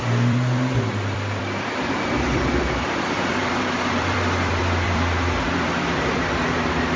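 Porsche 911 Turbo S twin-turbo flat-six running on a chassis dyno, a steady engine drone that settles lower and deeper about one to two seconds in.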